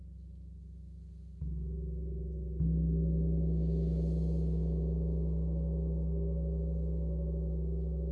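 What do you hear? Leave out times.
A 36-inch Sun Gong rings with a deep, sustained hum that slowly fades, kept going by soft mallet strokes.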